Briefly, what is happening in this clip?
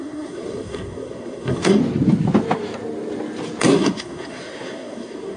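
The coachbuilt door of a 1947 Alvis TA-14 being worked.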